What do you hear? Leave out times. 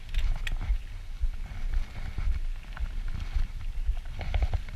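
Mountain bike rolling fast down a dirt track: tyres on loose dirt and wind buffeting the microphone make a continuous low rumble.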